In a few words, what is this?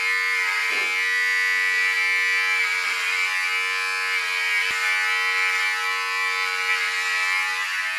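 hair clipper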